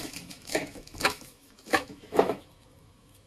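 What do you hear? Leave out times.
Clear silicone tubing handled and gathered up by hand: a string of short rubbing and tapping sounds as the tube moves and knocks against the tabletop.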